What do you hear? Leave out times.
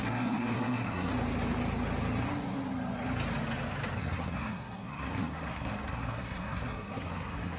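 Tractor diesel engine running steadily under heavy load, straining against a chain.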